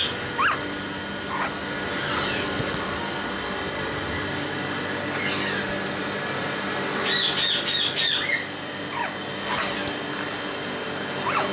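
African grey parrot calling in short harsh squawks, in two clusters, one at the very start and one about halfway through. A few short rising whistles come between them. A steady mechanical hum runs underneath throughout.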